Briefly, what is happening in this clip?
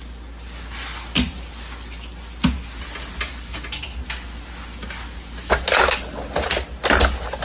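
Hard plastic clicks, taps and knocks as a toy remote-control pickup truck and its cardboard packaging are handled, lifted out and turned over, coming irregularly in clusters.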